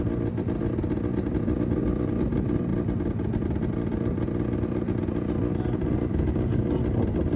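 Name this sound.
snowmobile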